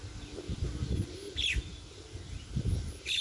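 A bird calling twice with short high chirps about a second and a half apart, over a low uneven rumble.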